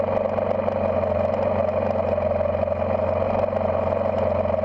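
Dirt bike engine idling steadily, close up.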